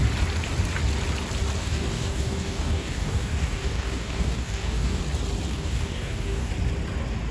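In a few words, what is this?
fountain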